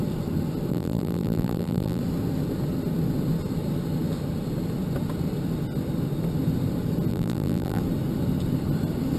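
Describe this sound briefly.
Steady rush of airflow in the cockpit of a Schleicher ASW 27B sailplane in flight.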